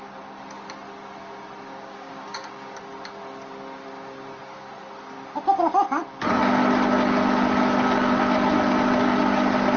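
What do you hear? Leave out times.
Metal lathe turning an aluminium disc.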